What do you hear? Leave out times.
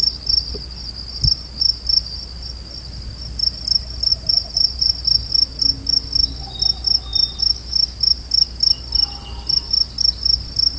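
A cricket chirping at dusk.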